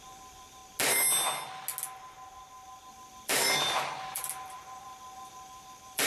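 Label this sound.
revolver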